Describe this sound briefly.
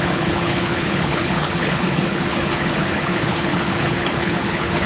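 Kitchen range hood extractor fan running with a steady hum and rushing air, plus a few faint clicks as a utensil stirs a pot.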